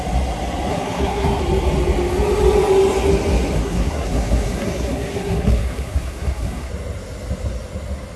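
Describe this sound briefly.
Electric local train pulling out of a station.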